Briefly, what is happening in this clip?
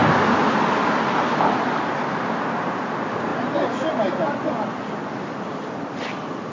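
Street traffic: a vehicle engine running with a steady low drone.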